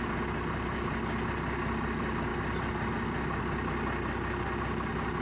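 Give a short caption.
Ford F800 rollback truck's Cummins 5.9-litre inline-six diesel idling steadily while it drives the bed's hydraulics through the PTO, as the rollback bed is tilted and slid back.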